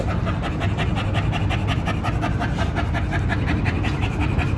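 An American bully dog panting rapidly and evenly, short quick breaths in a steady rhythm of several a second.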